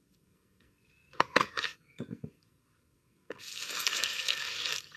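A few sharp clinks of a metal spoon and glass against the bowl, then milk poured from a glass onto a pile of sugar, a steady splashing pour lasting about a second and a half near the end.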